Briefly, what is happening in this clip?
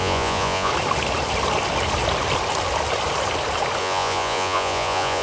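A shallow, rocky forest stream running steadily over stones.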